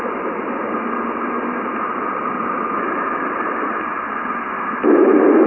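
Spacecraft recording of Jupiter's radio emissions played as sound: a dense hiss of static with faint steady tones running through it, jumping to a louder, rougher surge about four and a half seconds in.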